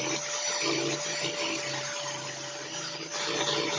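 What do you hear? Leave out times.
Electric hand mixer beating egg whites in a glass bowl, its motor whirring steadily at low speed.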